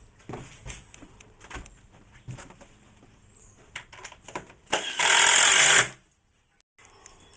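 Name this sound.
screw gun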